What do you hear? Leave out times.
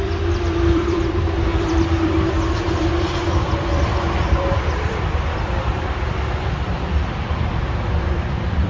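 Steady low rumble of wind on the microphone.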